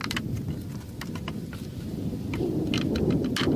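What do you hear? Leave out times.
Boards being pried off a wooden wooden pallet with a wrecking bar: many sharp cracks, knocks and metal clinks.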